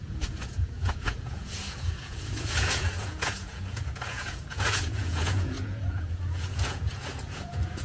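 Rustling and crinkling of banana leaves and a woven mat as the mat is spread out and smoothed flat by hand, with irregular soft crackles and a couple of longer rustles, over a low steady hum.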